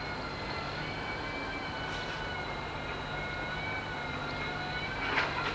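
Tracked excavator running: a steady engine drone with a high whine held over it, and a short clatter about five seconds in.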